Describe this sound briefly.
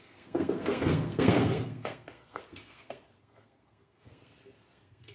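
Hands handling tools and wires on a workbench: a few clicks and knocks.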